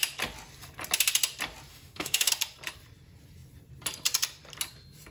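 Ratcheting torque wrench clicking in four quick runs as the motorcycle's rear axle nut is run down toward its 81 foot-pound setting.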